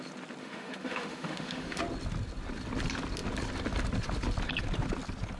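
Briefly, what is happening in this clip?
Mountain bike clattering and rattling over rocks and roots on a technical trail section.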